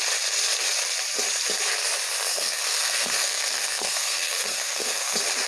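Onion paste frying in hot oil in a kadai, a steady loud sizzle, with repeated short scrapes of the metal spatula against the pan as it is stirred, about two a second.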